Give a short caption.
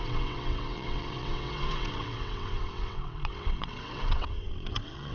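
Pit bike engine heard from on board the bike, revving up hard and easing off again and again as it is ridden around a dirt track. Scattered sharp knocks from the bike going over the rough ground cut through the engine.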